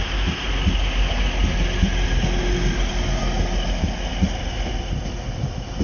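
Class 185 diesel multiple unit pulling away, its Cummins diesel engines running steadily with low knocks from the wheels over the track, fading as it draws off.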